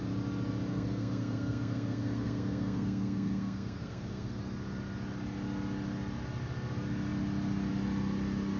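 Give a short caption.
Twin Volvo Penta KAD300 diesel sterndrive engines running flat out at just over 4,000 RPM, the boat at almost 31 knots on a top-speed run.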